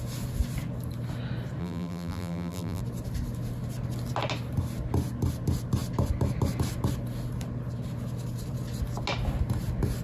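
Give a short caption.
Round foam ink blending tool rubbing and dabbing distress ink onto paper through a plastic stencil: faint, soft scuffing.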